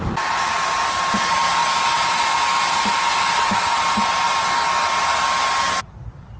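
A steady, blower-like rushing noise with a thin high whine through it, starting abruptly and cutting off suddenly about five and a half seconds in.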